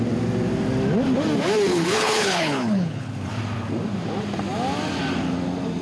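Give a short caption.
Engines of many motorcycles riding past close by one after another, each revving up and dropping in pitch as it goes by.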